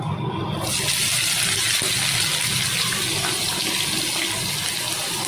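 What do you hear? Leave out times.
Sliced onions hitting hot mustard oil in a kadhai.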